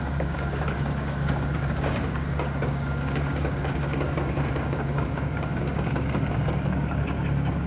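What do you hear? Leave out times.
Hitachi ZX60 midi excavator's diesel engine running steadily while the machine slews its upper structure.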